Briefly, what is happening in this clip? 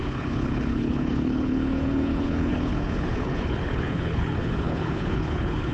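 KTM 520 dirt bike's single-cylinder four-stroke engine running steadily as the bike rides along.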